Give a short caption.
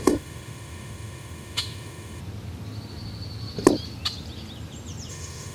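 PCP air rifle shot and pellet strike.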